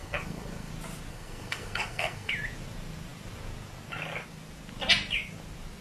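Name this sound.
budgerigar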